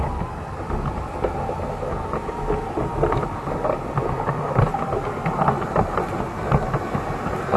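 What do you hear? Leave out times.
Piko G-scale BR 80 model locomotive running on its track, its electric motor whirring with a steady faint hum while the wheels click irregularly over the rail joints. It gets steadily louder as the train picks up speed.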